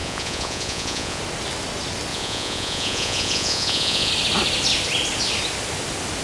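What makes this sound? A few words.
bird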